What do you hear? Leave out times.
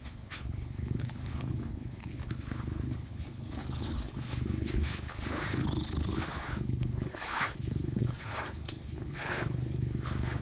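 Domestic cat purring close to the microphone.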